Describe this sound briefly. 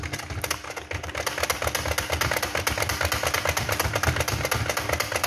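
Rapid, steady keystrokes on a computer keyboard during a typing drill.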